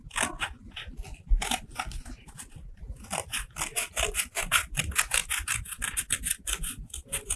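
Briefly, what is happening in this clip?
Scissors snipping through a sheet of card in quick, repeated cuts as a shape is cut out, with two brief pauses along the way.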